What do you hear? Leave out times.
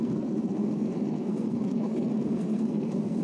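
Steady cabin noise inside an Airbus A350 jet airliner on its descent: an even, low drone of the engines and the airflow over the fuselage, unchanging throughout.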